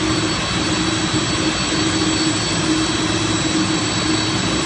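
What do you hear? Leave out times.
Jet engine noise from a Boeing 747-400 on pushback: a steady whine over a broad rumble, holding even throughout.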